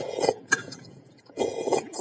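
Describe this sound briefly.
Metal spoon clinking and scraping against a ceramic bowl, mixed with close-up chewing and slurping sounds of someone eating a boiled egg.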